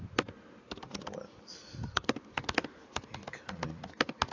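Typing on a computer keyboard: irregular, quick key clicks as a line of text is entered.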